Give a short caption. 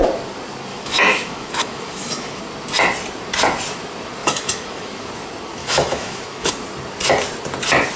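Kitchen knife chopping through raw peeled potatoes and knocking on a wooden cutting board.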